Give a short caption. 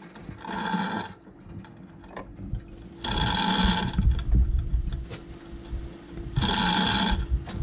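Manual chain hoist lifting an engine block.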